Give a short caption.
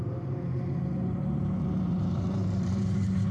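Modified cruise cars' engines rumbling continuously as they roll past.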